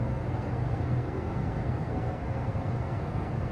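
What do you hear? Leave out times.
Steady cockpit noise of a Beechcraft Premier 1A business jet on final approach: the running of its twin Williams FJ44 turbofans and air rushing past the airframe.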